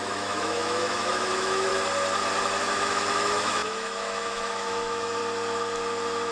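Milling machine spindle motor starting up, its whine rising in pitch over the first couple of seconds and then running steadily, with the end mill turning above the aluminium block but not yet cutting.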